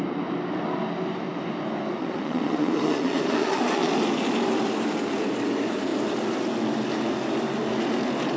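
A pack of V8 modified race cars running at speed around the track, their engines blending into one continuous drone. It grows louder and brighter about two and a half seconds in as the cars pass close by.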